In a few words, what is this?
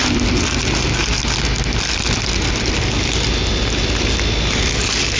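plastic bag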